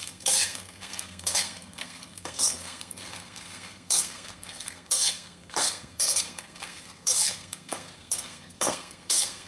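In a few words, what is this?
spatula stirring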